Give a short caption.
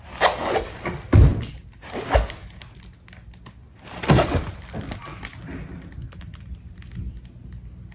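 Crinkling and rustling as a diamond-painting canvas is handled and searched over, with a few knocks.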